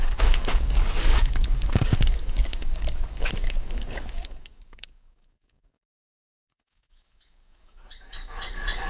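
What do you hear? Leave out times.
Campfire crackling.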